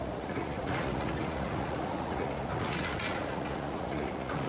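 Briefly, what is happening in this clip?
A windmill's mechanism running, recorded up close.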